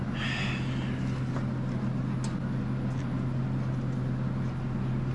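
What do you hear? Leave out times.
Steady low hum of refrigeration machinery in a dairy cooler.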